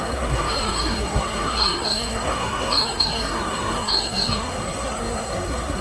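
A bird calling: a pair of short, high chirps repeated four times, about once a second, over a faint steady background hiss.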